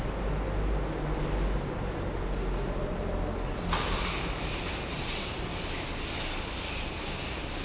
Kon. Maria Hendrikaplein, Gent, België - Fietsenstalling Gent St. Pieters
Underground bicycle parking, trains passing overhead